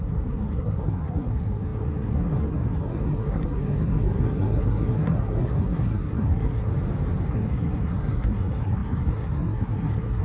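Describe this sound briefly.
Cabin noise of a 2012 Acura MDX cruising on the highway: a steady low rumble of road and tyre noise.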